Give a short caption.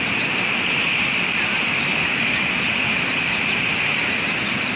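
Steady hiss of rain and wind on an outdoor nest-camera microphone, with a few faint high chirps and a couple of short sharp clicks.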